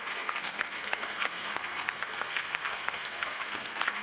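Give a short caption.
Large audience applauding steadily in a concert hall: dense, even clapping that holds without a break.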